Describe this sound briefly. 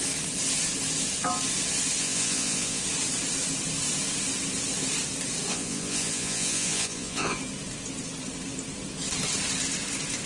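Chicken and vegetables stir-frying in a pan on high heat, sizzling loudly.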